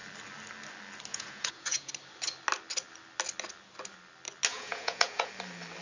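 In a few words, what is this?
metal tapping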